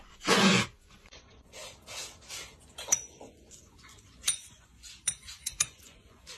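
A metal spoon clinking and tapping against a small ceramic dish in sharp, irregular clinks as a kitten eats from it and paws at the spoon. A brief loud burst of sound comes about half a second in.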